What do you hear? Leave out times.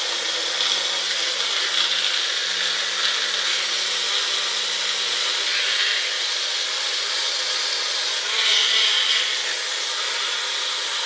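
Ninja personal blender motor running under load, blending a thick spinach and cucumber smoothie.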